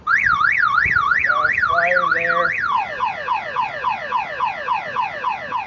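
Car alarm siren going off, set off by a hand touching the car. It starts as a fast rising-and-falling warble about three times a second, then switches to quick falling whoops about four a second, and cuts off suddenly near the end.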